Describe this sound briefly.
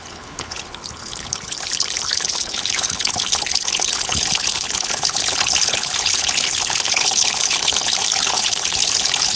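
Water poured from a hose into a cup with holes in its bottom, falling through in several thin streams that splash into a plastic tub of water.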